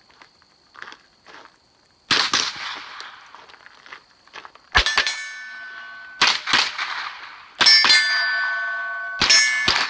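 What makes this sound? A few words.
rifle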